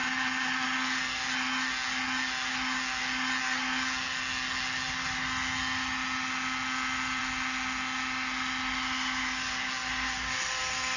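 An electric motor running with a steady whine, which slides down in pitch and stops about ten and a half seconds in, with a click as it cuts off.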